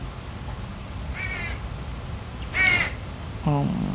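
A crow cawing twice, the second caw louder. Near the end comes a short low sound falling in pitch, like a voice.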